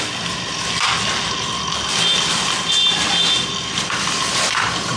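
A Nado metal-rimmed toy spinning top spinning across a ceramic tile floor: a steady hissing whir of its tip on the tile, with a few sharp clicks and a short high-pitched whine that comes and goes three times in the middle.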